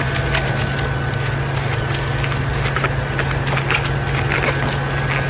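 Aluminum mylar crinkling and crackling in a few short sharp bursts of sound as it is pressed and smoothed by hand over a foam board, mostly about two and a half to four and a half seconds in. A steady low hum runs underneath throughout.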